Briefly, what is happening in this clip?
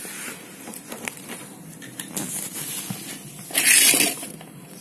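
Handling noise of a speaker cable's DIN plug being fumbled into the sockets on a radiogram's fibreboard back panel: scraping, rustling and small clicks.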